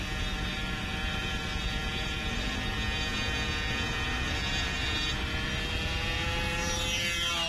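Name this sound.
model aircraft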